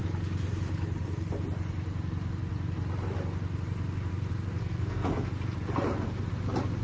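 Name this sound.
diesel engine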